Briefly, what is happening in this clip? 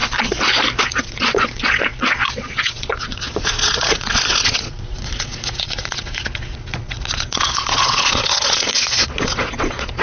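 Close-miked chewing of a mouthful of crunchy food, most likely the Hot Cheetos crust on king crab legs: many quick, irregular crunches and crackles, thickening into denser spells now and then.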